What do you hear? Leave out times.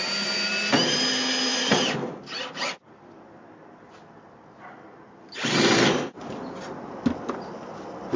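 Cordless drill driving screws into wooden wall framing. Its whine rises as the motor spins up.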